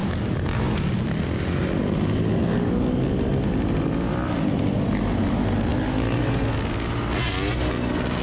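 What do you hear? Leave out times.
Several dirt bike engines running and revving together, their pitch climbing and dropping again and again as the riders open and close the throttle.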